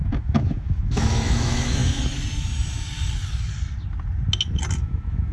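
Cordless power screwdriver running for about three seconds, spinning out a Torx bolt on the air box. There are a few sharp clicks before it and a small cluster of clicks after it, all over a steady low rumble.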